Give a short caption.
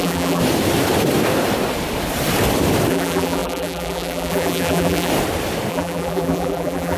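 Ocean surf breaking on a beach, mixed with wind buffeting the microphone; the noise swells and falls several times.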